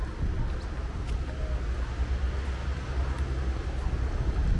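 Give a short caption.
Steady low rumble of wind buffeting the microphone while walking, with faint footsteps on stone steps.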